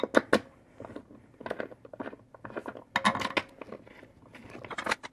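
Handling noises as an office chair's tilt mechanism is set on the underside of the seat and its bolts are fitted by hand: irregular clicks, knocks and short scrapes in several small clusters.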